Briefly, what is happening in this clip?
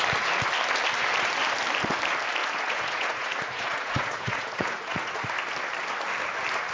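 Audience applauding, with the film crew on stage clapping along.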